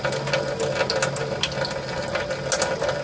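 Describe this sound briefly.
Kitchen faucet running in a thin stream into a stainless steel sink while a cat drinks from the stream, with irregular sharp clicks and splashes over the steady rush of water.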